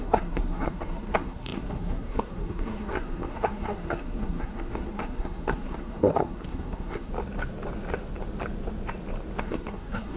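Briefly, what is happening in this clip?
Close-miked chewing and biting of soft cheese and spinach ravioli in tomato sauce: wet mouth sounds with many small smacks and clicks throughout.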